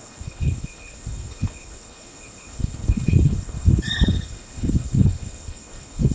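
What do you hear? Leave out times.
Outdoor ambience.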